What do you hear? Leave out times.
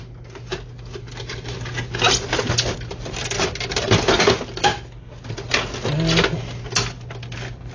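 Plastic printer housing being fitted and pressed into place by hand: irregular sharp clicks, taps and knocks of the cover seating on the body of a Canon Pixma MG6820.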